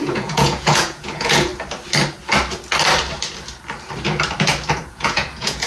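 Makeup containers and cases being handled and sorted through: a run of irregular small clicks and knocks, about two a second.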